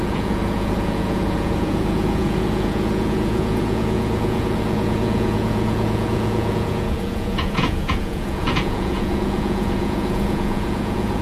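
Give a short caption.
Mercedes-Benz Citaro Facelift LE city bus engine idling steadily, with a few short clicks over it.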